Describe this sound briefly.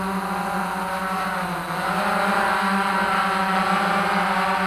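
Large multirotor drone hovering.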